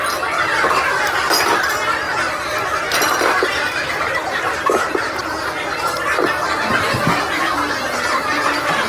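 Bar background din with scattered sharp knocks and clinks of glasses and bottles being handled as a drink is mixed in a pint glass.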